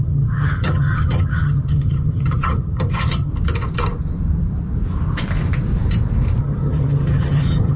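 Metal clicks and clinks of an adjustable wrench and a threaded hose-end fitting being worked at a bench vise, mostly in the first half, over a steady low hum.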